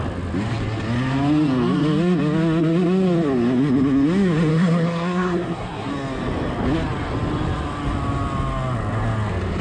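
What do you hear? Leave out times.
A 125-class motocross bike's engine under race load, heard up close: it revs up and drops back again and again as the rider accelerates, shifts and rolls off for the track's jumps and turns.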